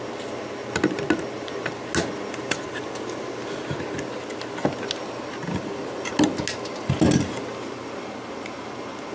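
Scattered sharp clicks and taps of hand tools working the metal frets on a guitar's rosewood fretboard. There are a few about a second and one and a half seconds in, then a quick cluster with the loudest near the end.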